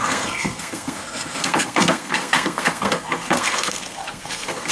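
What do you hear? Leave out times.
A litter of cockapoo and cocker spaniel puppies playing: many small clicks, knocks and rustles as they scuffle among toys, with occasional short whimpers.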